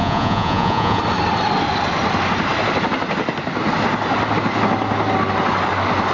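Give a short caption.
An Indonesian KAI passenger train passing close at speed.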